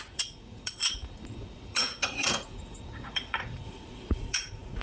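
A metal spoon clinking and scraping against a plate and mixing bowl as ingredients are scraped in: a few light, sharp clinks scattered through, with soft rustle between.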